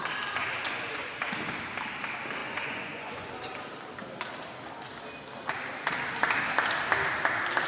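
Table tennis balls clicking off bats and tables in a rally-filled hall: irregular sharp ticks from several tables at once, coming thicker near the end, over a murmur of voices.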